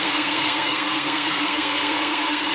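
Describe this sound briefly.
Electric Black+Decker blender motor running a grinder jar of dry rice, with a steady whine over the grinding rush. It is run in four long bursts with three short stops, chopping the rice into coarse granules rather than powder.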